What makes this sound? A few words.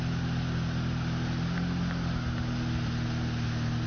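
motorboat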